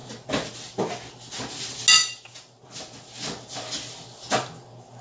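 Kitchen handling sounds: a few light knocks and one sharp, ringing clink of a utensil against a ceramic dish about two seconds in, over a steady low hum.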